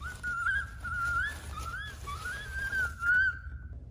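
A person whistling a wavering, meandering tune in a few short phrases, the pitch wobbling and gliding up and down.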